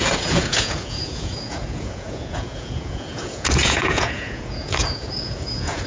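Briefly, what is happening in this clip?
Sparse handwork noises of hand embroidery: sharp clicks and short scratchy rustles as a needle is pushed through fabric stretched taut in an embroidery hoop and thread is drawn through.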